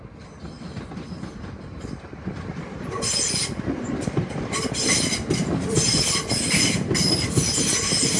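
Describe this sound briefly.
Electric multiple-unit passenger train passing close under overhead wires, its wheels clattering in a quick, uneven rhythm over the junction's pointwork.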